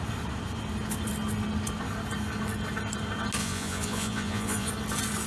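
Dishwasher drain pump running with a steady low hum, and a single sharp click about three seconds in.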